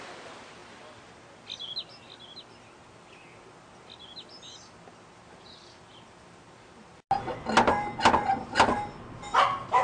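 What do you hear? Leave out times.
A dog barking several times.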